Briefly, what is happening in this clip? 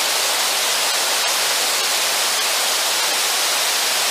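Steady rush of river water, an even hiss that doesn't change.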